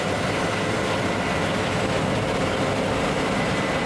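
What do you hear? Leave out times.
Claas Lexion combine harvester working with a Shelbourne RSD stripper header: a loud, steady mechanical noise of the running machine.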